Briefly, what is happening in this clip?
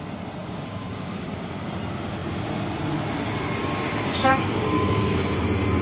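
Scania V8 road-train truck hauling two dump trailers loaded with about 150 tonnes of coal, its engine and tyres growing steadily louder as it approaches and passes.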